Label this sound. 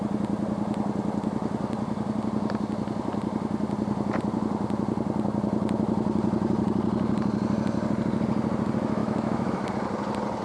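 motorcycle engine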